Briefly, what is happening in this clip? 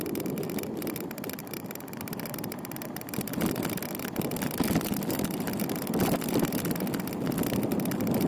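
Continuous noise of a bicycle ride through city streets: wind buffeting the bike-mounted camera's microphone mixed with road and passing traffic noise, rising and falling unevenly.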